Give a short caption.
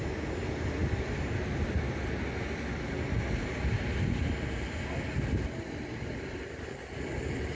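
Outdoor exhibition ambience: a steady low rumble with faint voices of people in the distance.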